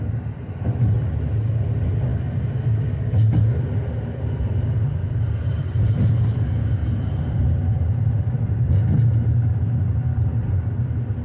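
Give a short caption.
Inside a KiHa 125 diesel railcar under way: a steady low drone of engine and wheels on the rails, with occasional clicks.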